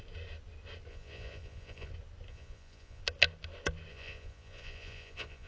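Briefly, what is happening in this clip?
Ducks calling in repeated short runs of quacks, over a steady low rumble.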